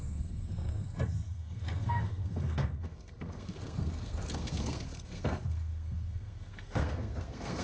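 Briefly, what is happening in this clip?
Rear-loader garbage truck's engine running steadily while recycling carts are tipped into the hopper.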